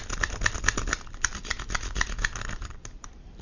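A sawtooth rake worked rapidly in the keyway of a 14-pin dimple-key padlock, metal clicking and rattling against the pins about ten times a second. The raking stops about two and a half seconds in as the lock gives way and opens.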